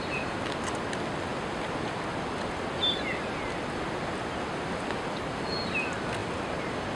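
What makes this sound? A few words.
bird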